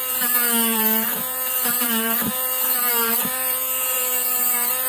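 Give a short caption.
Parkside cordless oscillating multi-tool running with a flat scraper-type blade, stripping paint off a wooden board.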